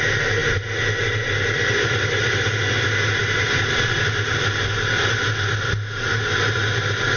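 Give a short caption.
A jet fighter's engines running at takeoff power, heard from inside the cockpit through the takeoff run, liftoff and climb: a loud, steady roar with a deep low drone and a high whine.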